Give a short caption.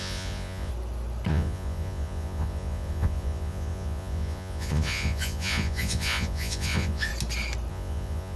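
Scattered clicks and knocks from handling a hand vacuum pump hooked to a VW D-Jetronic MAP sensor.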